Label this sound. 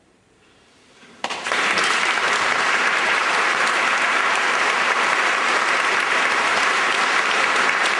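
audience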